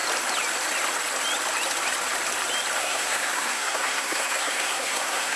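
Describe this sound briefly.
Water of a shallow, rocky stream running over stones and pebbles, a steady, even rush.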